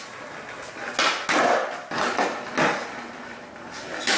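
Skateboard rolling on a concrete floor, with about five sharp clacks from the tail popping and the board landing during kickflips, echoing in a small room.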